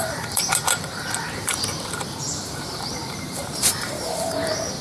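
Several sharp metal clinks in the first two seconds from a T-handle box spanner working the guide-bar nuts on a chainsaw, then faint birdsong in the background.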